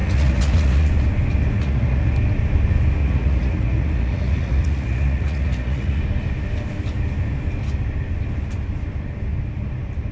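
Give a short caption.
Steady low rumble of a road vehicle driving, heard from inside the cabin, with a few faint clicks.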